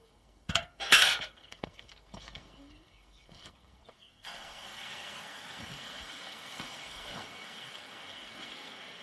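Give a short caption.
Hot loam casting moulds, freshly poured with bronze, quenched in a bucket of water.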